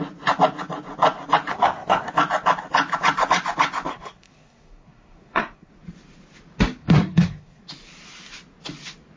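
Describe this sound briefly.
Wooden stylus scratching the black coating off a scratch-art page in quick, dense strokes.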